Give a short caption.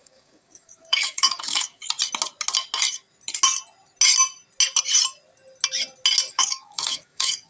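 A metal spoon clinking and scraping against a mixer-grinder jar and a steel bowl as ground radish is scooped out. The clinks come in quick runs.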